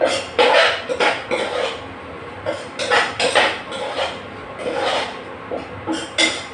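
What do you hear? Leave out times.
A metal spoon scraping and clinking against a metal saucepan as a thick masala is stirred, in irregular runs of quick strokes.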